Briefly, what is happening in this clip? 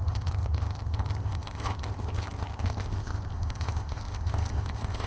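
Beer can being shotgunned.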